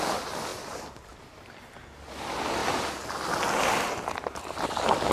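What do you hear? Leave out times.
Large carport tarp being pulled by rope over a metal arch frame, sliding with two long swishing swells.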